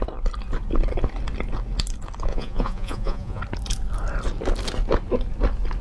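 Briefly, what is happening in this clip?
Close-miked eating of large prawns: wet chewing and crunching, with dense crackling as the tough, unmarinated shells are peeled off by hand.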